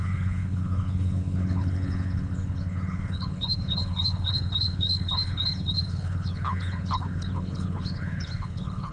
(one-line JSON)
{"title": "Wilcot, Wiltshire, UK - Birds and the Bees", "date": "2011-03-25 15:09:00", "description": "Recorded on the banks of the Kennet and Avon canal near Wilcot, as part of me walking from my house on the Kennet in Reading to Bristol over the course of a few months in 2011. There were loads of common frogs spawning at the edge of the canal, accompanied by a dozen different birds including, Woodpigeon, Chiff-chaff, Great tit, Blue Tit, Greenfinch, Collard Dove, Wren, Redshank?, Moorhen, Willow warbler and Robin. Recorded on an Edirol with custom capsule array.", "latitude": "51.34", "longitude": "-1.82", "altitude": "128", "timezone": "Europe/London"}